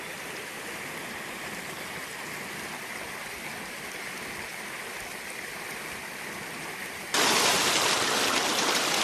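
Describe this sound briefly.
Small mountain stream rushing over rocks and little cascades, a steady noise of flowing water.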